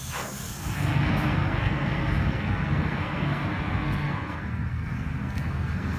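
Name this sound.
garden hose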